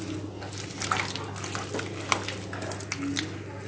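A hand squishing and mixing chicken pieces in a thick, floury spice marinade in a bowl: faint, scattered wet squelches and soft clicks over a steady low hum.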